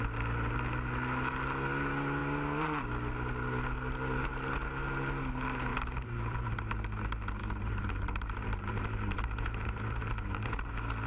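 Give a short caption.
Honda CRF100F's single-cylinder four-stroke engine under way, its pitch climbing and falling as the rider works the throttle through the laps.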